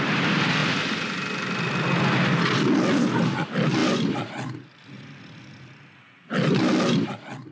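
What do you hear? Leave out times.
The MGM logo's lion roaring.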